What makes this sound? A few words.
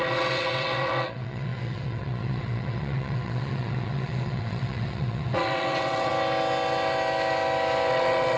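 train horn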